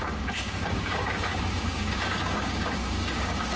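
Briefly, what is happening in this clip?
Heavy diesel construction machinery running, a wheel loader or dump truck engine with a deep steady rumble and scattered clanks and knocks.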